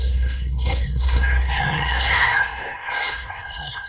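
A rooster crowing in one long, drawn-out call from about one to three seconds in.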